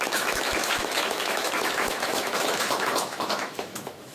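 Audience applauding: many hands clapping in a dense patter that thins out and fades near the end.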